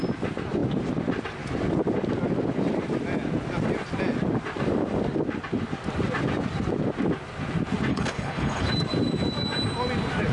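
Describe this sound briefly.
Heavy transport vehicle moving a W7 series Shinkansen car slowly across the quay, giving a low, uneven rumble.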